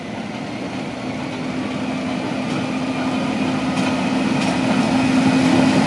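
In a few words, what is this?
electric train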